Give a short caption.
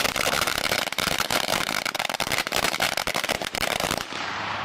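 Firecracker celebration roll going off.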